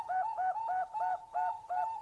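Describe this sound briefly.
Bangkok-type zebra dove (perkutut) singing.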